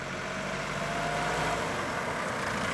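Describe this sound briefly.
Mahindra Scorpio SUV driving up and approaching, its engine and tyre noise growing louder.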